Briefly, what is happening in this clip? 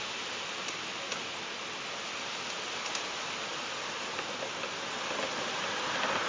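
Heavy rain falling steadily in gusty wind, the rush swelling and easing a couple of times, with a few sharp ticks of drops striking nearby.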